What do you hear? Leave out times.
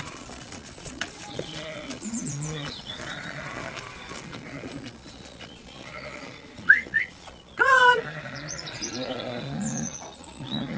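A flock of Zwartbles ewes and lambs bleating on and off, deep calls mixed with higher ones.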